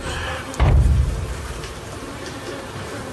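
A brief scraping noise, then a single heavy thump about half a second in, from gloved hands working on the opened wooden floor joists.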